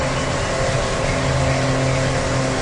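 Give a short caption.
Steady mechanical hum with several held tones over an even hiss, unchanging throughout.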